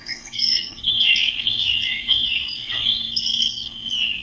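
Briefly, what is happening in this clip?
Songbirds singing at dawn, several overlapping songs, trills and chirps.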